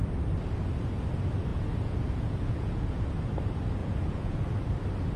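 Steady rushing noise of water spilling through the gates of a river dam, even in level throughout.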